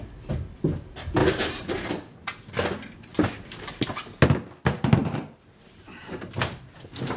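A door and someone walking in on a wooden hallway floor: an irregular string of knocks, thuds and footsteps on the floorboards.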